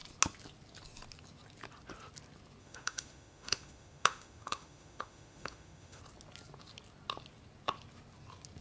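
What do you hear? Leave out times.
A Pomsky puppy (Husky–Pomeranian cross) chewing and gnawing a piece of pork: irregular crunching clicks, with a few louder cracks.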